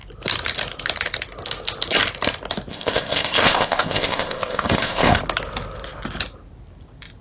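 A foil Pokémon booster pack wrapper being torn open and crinkled by hand. A dense run of crackling starts about half a second in and stops about a second before the end, with a couple of faint clicks after it.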